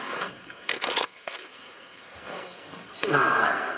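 A high, buzzy insect trill that stops about two seconds in, with a few sharp knocks about a second in and a short, louder muffled sound near the end.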